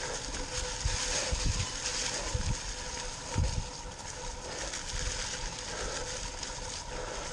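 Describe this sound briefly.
2018 Giant Stance 2 mountain bike rolling over dry leaf-covered dirt singletrack: tyres crunching through the leaves, with irregular knocks from the bike over bumps.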